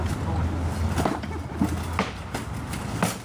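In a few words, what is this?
weapon strikes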